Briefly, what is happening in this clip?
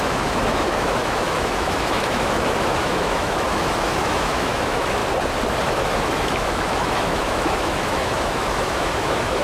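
Steady rushing of the Barron River's water around the rafts, with a few faint splashes now and then.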